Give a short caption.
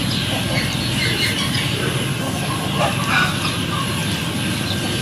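Chickens and other birds calling in the background: scattered short chirps and clucks over steady low background noise.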